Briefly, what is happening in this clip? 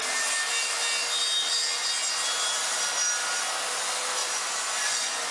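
Electric circular saw cutting through the chest of a pig carcass: a steady motor whine under rough sawing noise.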